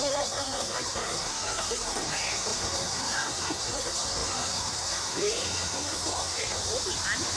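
Several voices talking, overlapping one another, over a steady high hiss.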